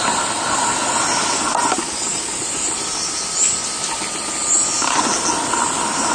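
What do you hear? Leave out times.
Rainforest ambience: a steady high insect buzz with small repeated chirps above it, broken by three sharp clicks or snaps.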